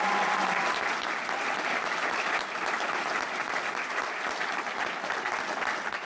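Theatre audience applauding, loud at first and gradually dying away toward the end.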